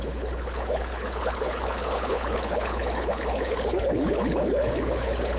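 Bubbling, gurgling water sound made of many quick falling chirps, heaviest near the start and again about two-thirds through, over a steady low hum.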